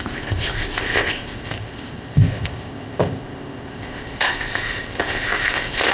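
Folded paper instruction sheets being handled and unfolded, with faint rustling and a handful of sharp clicks and light taps against a cardboard watch box. The loudest clicks come about two and four seconds in.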